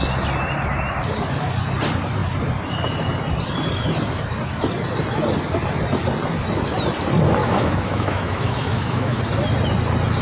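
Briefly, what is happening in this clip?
Insects buzzing steadily at a high pitch.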